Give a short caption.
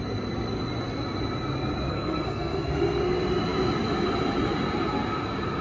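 SBB double-deck S-Bahn train running along an underground platform, its wheels rumbling and squealing.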